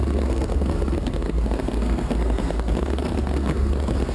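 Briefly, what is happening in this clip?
Fireworks display crackling and bursting over a steady deep rumble, loud enough to overload the recording.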